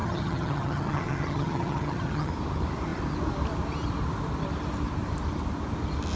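Outdoor city ambience: a steady low rumble of distant traffic, with a few faint bird chirps and a short tick near the end.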